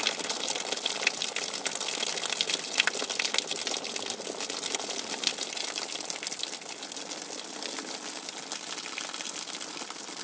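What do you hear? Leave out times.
Light rain pattering steadily on leaves and wet pavement: a fine, even hiss dotted with tiny drop ticks.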